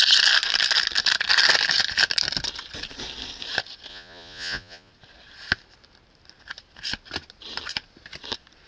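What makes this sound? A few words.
card pack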